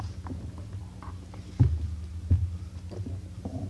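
A pause with a steady low hum from the meeting-room sound system, broken by a few dull thumps near the table microphone: the loudest just under two seconds in, another about half a second later.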